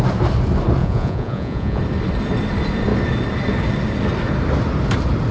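1896 Market Street Railway streetcar No. 578 running along the rails with a steady rumble of wheels on track. A faint high whine comes in partway through, and two sharp clicks follow near the end.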